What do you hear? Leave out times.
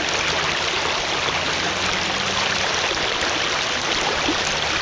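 Steady running water of a stream, an even rushing with no breaks.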